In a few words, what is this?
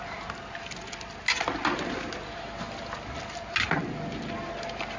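knocking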